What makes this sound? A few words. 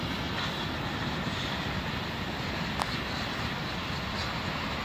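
freight train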